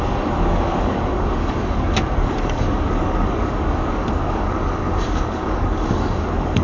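Steady low road and engine rumble of a car driving at highway speed, with two sharp clicks, one about two seconds in and one near the end.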